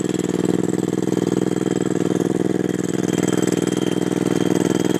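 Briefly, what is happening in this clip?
Pneumatic crawler rock drill running steadily while drilling into rock, an even machine drone with a pitched hum that holds without a break.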